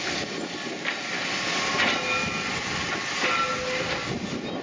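Snaefell Mountain Railway electric tramcar moving along the rails, a steady running noise with brief high wheel squeals about one and a half and three seconds in.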